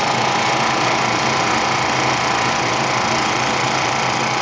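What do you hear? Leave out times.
RCA 16mm film projector in a Mills Panoram running steadily with freshly threaded film: a continuous mechanical whir with a low hum.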